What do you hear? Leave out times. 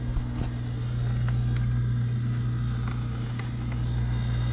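A steady low machine hum throughout.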